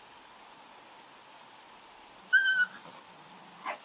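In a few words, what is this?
dog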